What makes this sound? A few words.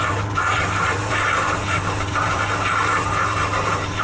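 water pump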